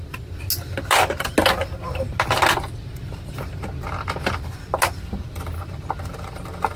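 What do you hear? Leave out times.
Corrugated bilge-pump hose being handled and pushed into place inside a jetski's fibreglass hull compartment: scattered knocks and rustles.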